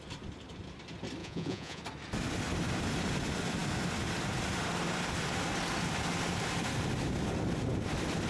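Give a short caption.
Compact tractor's engine running and a PTO-driven soil conditioner's toothed rotor churning soil and stones as it travels across a field.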